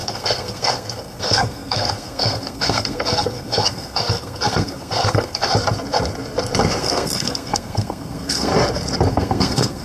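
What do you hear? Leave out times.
CB radio receiver crackling and popping irregularly with skip, the static of distant band conditions. There is no steady buzz from inverter interference on it.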